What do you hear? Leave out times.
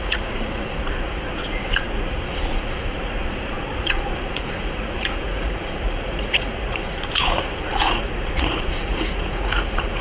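Close-up crunching and chewing of crispy fried pork: chicharon and lechon kawali being bitten and chewed.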